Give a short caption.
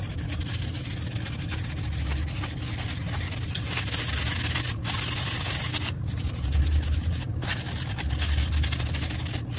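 Paper towel rubbing and polishing small brass screwdriver parts by hand: faint scraping and rubbing.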